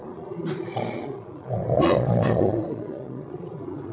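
A sleeping person snoring, with one long, loud snore about two seconds in.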